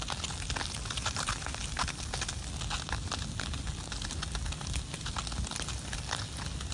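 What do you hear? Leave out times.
Small wood fire crackling under fish roasting on sticks: irregular soft pops and clicks over a steady low hiss.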